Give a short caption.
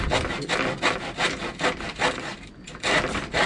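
Handsaw cutting across a thin wooden ceiling cladding board with rapid back-and-forth strokes.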